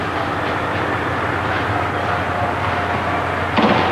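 Steady rumbling noise with a faint held hum beneath it.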